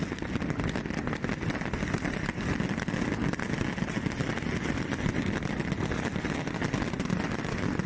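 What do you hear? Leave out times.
A fireworks barrage: a dense, continuous crackle of many small explosions going off together.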